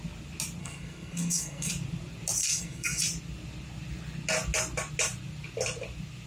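A vinegar, water and sugar mixture boiling in a nonstick frying pan on high heat, with irregular small pops and ticks from bubbles bursting over a low steady hum.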